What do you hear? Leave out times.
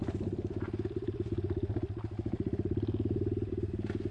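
Small four-stroke single-cylinder pit bike engine running at low speed on a trail ride, its note rising and falling with the throttle.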